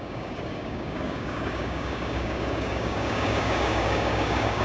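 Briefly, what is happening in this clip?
Irish Rail 071 Class diesel locomotive, its EMD twelve-cylinder two-stroke engine running under load, growing steadily louder as it approaches and passes hauling a freight train. The wagons rumble along behind it.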